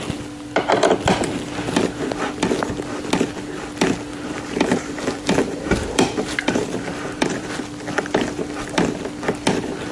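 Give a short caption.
Scattered light metallic clicks and taps as a small socket is turned by hand on the mounting screws and bolts of a carbon-fibre side skirt, over a steady low hum.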